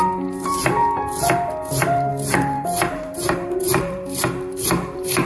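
Steel cleaver chopping parsley on a wooden cutting board: even knocks of the blade, about two a second.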